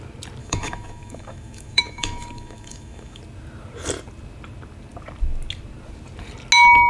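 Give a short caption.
Chopsticks and a soup spoon clinking against a ceramic noodle bowl as the noodles are stirred in broth: a few scattered taps, some leaving the bowl briefly ringing.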